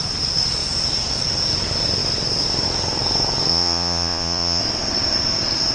Tudor Arms Ave, Baltimore, MD, USA - Fall Chorus
Chorus of night sounds at Wyman Park with the HVAC of Johns Hopkins University in the distance.
Recorded with a Rode NT4 stereo mic into a Sound Devices MixPre 3 II.